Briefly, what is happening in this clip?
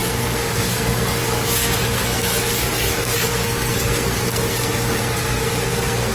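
Steady hum of a machine cutting acrylic sheet, with low tones held over an even whirr and faint ticks now and then.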